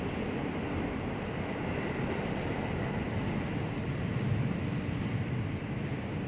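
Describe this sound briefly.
R160A subway car running at speed through a tunnel, heard from inside the car: a loud, steady rumble of wheels on rail.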